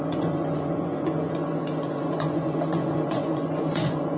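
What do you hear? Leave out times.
Bajaj Majesty ICX7 induction cooktop running with a steady electrical hum as it heats a pan of oil, with a few light clicks and taps on top.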